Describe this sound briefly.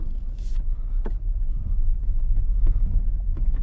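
Volkswagen Jetta driving slowly on a rough, stony dirt road, heard from inside the cabin: a steady low rumble with a few scattered sharp knocks and clicks as the car goes over the bumps and stones.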